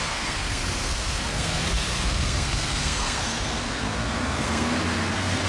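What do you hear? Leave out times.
Street traffic with buses and cars driving past, their engines rising and falling in pitch as they pull away.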